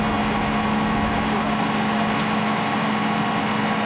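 Diesel engines of Marine LAV light armored vehicles idling, a steady hum.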